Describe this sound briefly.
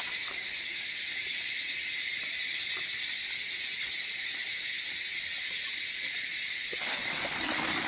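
A steady high insect drone throughout.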